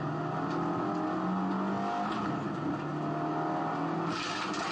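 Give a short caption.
Race car engine heard from inside the cabin, revving up and dropping back through gear changes.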